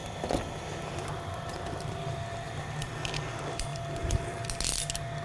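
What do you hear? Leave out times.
Sharp mechanical clicks and knocks from a laminator's slitter head being moved and locked on its rail rod.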